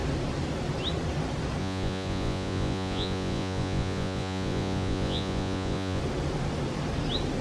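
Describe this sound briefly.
Mountain stream flowing with a steady, even rush of water.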